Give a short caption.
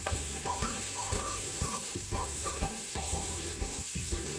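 Pork belly with garlic, onion and ginger frying in oil in a pot, sizzling steadily, with a metal spoon stirring it now and then. A repeating tune with a steady beat plays underneath.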